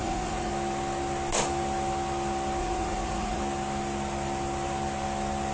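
Steady electrical hum made of several fixed low tones, broken once by a single sharp click about a second in.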